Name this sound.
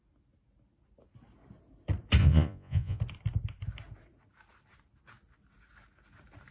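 squeeze bottle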